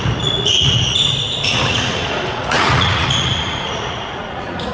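Badminton rally on a wooden sports-hall floor: sneaker soles squeaking in short high squeals as players move, a few sharp racket strikes on the shuttlecock with the loudest about two and a half seconds in, and footsteps thudding.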